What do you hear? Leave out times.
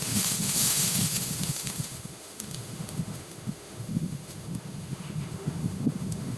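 Honeybees buzzing at the entrance of a wooden hive, with individual bees flying close past in wavering buzzes.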